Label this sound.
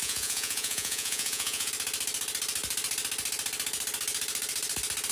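drilling rig engine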